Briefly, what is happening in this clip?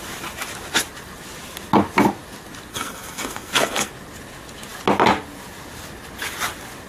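Hard plastic drone parts and packaging being handled on a tabletop: a string of sharp clacks and knocks as pieces are picked up and set down, with crinkling of plastic bags in between.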